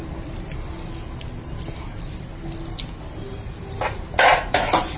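A silicone spatula spreading moist shredded chicken filling in a glass baking dish, with faint soft squishing and small ticks, then two short, louder scraping sounds near the end.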